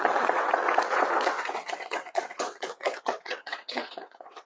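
A small audience applauding, with dense clapping at first that thins out into scattered single claps and dies away near the end.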